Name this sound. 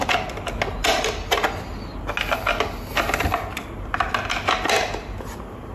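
multimeter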